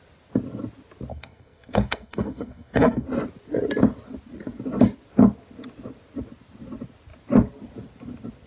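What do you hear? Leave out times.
Irregular clicks, knocks and rustles from handling a glass Ramune soda bottle and picking at the plastic packaging over its top, which holds fast.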